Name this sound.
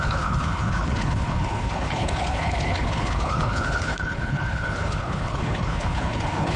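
siren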